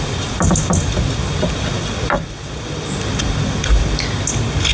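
Lino-cutting gouge shaving an ash stick: a few short, sharp scraping cuts and clicks, a second or so apart, over a low rumble.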